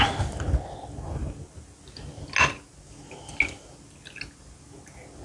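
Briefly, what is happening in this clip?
Cocktail glassware being handled at a counter: a few soft knocks.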